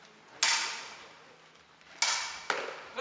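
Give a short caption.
Steel sabre blades clashing during a fencing exchange.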